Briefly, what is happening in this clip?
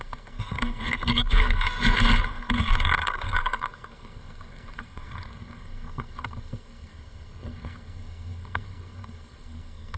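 Skis sliding through deep powder snow: a loud rushing noise with wind on the microphone and occasional knocks.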